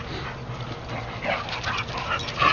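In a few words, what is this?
dog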